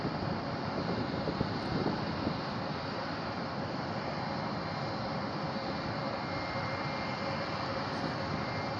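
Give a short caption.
Rockwell B-1B Lancer's four General Electric F101 turbofan engines running as the bomber taxis.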